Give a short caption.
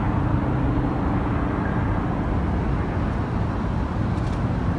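Steady city background noise: distant traffic noise with a faint low hum under it.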